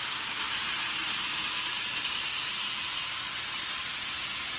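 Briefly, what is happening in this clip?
HO-scale Thomas model locomotive running around the track with its train of freight cars: a steady whirring rattle of the small motor and the wheels on the rails.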